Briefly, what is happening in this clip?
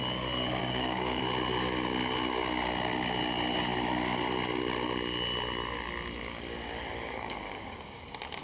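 Funcopter, a small electric RC helicopter, flying close by: a steady electric-motor whine with the buzz of its spinning rotor.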